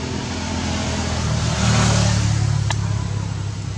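A motor vehicle driving past, its engine hum growing louder to a peak about two seconds in and then fading.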